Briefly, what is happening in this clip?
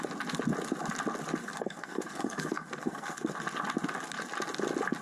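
Underwater crackling: a dense, unbroken patter of small clicks from small rocks rolling across the sea floor in the current and tide.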